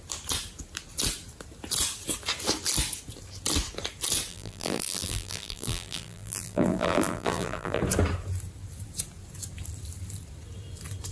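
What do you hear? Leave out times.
Hands working slime and soft modelling clay: irregular sticky clicks, crackles and squelches as it is squeezed, pulled and scraped out of its containers.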